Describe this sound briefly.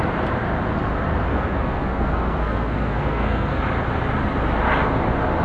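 Police helicopter circling, its rotor and engine giving a steady low rumble over a haze of city background noise.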